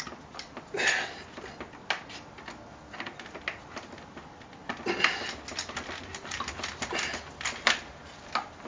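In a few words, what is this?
handling noise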